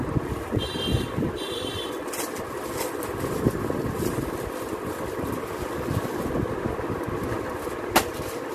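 Plastic-wrapped suit fabrics crinkling and rustling as they are handled and unpacked, over a steady background hum, with a sharp crackle of plastic near the end.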